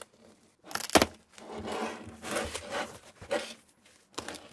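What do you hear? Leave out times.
The outsole of an old Nike Air Jordan 1 being peeled away from the upper: tearing and crackling of the crumbling, deteriorated midsole foam, in irregular bursts with short pauses and a few sharp snaps.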